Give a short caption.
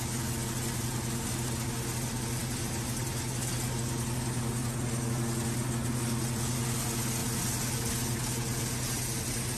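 Swaraj tractor's diesel engine running steadily, driving a multicrop thresher that is threshing soybean, with the drum and shaking sieves adding a constant clatter and rush.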